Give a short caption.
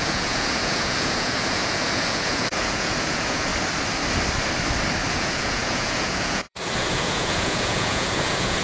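Mountain stream rushing and splashing down small cascades over boulders, a steady dense rush of water.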